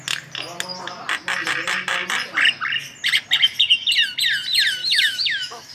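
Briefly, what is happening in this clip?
Javan myna (jalak kebo) singing continuously: a busy mix of sharp clicks, rattles and groups of quick falling whistles.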